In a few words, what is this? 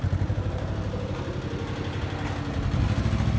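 loader engine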